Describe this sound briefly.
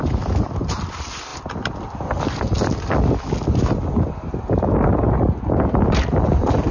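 Wind buffeting the microphone in gusts.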